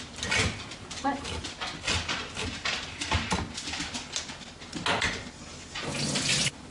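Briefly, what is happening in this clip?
Hand-held can opener cutting around the lid of a tin can: a run of irregular metallic clicks and scrapes.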